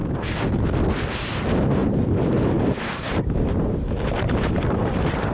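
Rushing air buffeting the camera's microphone during a tandem skydive, a dense roar of wind that surges and eases, dipping briefly about halfway through.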